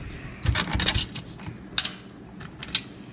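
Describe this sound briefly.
Metal kitchen tongs clicking and clinking against a cooking pot and a glass lid as pieces of corn are picked up and set in the pot, in a dozen or so irregular sharp clinks.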